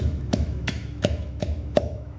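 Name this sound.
mortar and pestle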